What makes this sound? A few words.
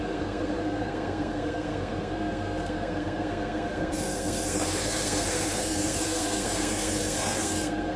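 spray gun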